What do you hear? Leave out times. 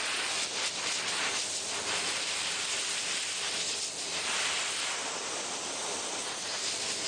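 Steady hiss of a spray nozzle spraying a freshly chrome-silvered lure.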